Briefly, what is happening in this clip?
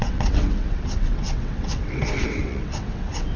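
Coloured pencil scratching lightly on paper in quick, short hatching strokes, faint and close.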